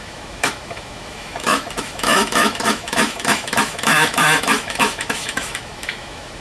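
Quick rubbing or scraping strokes by hand, about three a second for some three and a half seconds, after a single sharp click about half a second in.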